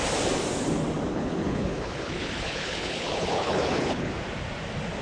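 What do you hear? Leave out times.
Ocean surf breaking and washing up a coarse pebble beach, a steady rushing roar, with wind rumbling on the microphone.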